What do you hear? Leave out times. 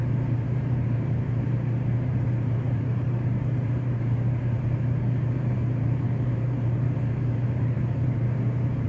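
A steady low hum with an even, unchanging level.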